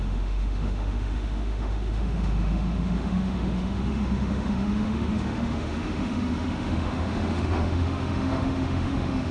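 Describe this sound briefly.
DINA CATOSA Sansón bus's diesel engine running.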